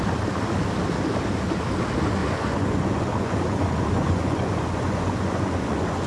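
Creek water rushing over rocks in a shallow riffle close by, a steady even rush.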